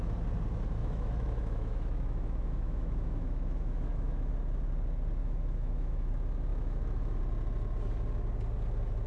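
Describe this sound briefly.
The truck's Mack AMI 335 diesel engine idling steadily, heard from inside the cab, with a deep even drone and no revving.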